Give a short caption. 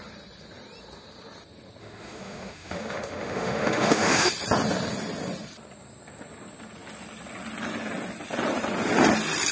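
Mountain bikes passing close by on a dirt singletrack, one after another.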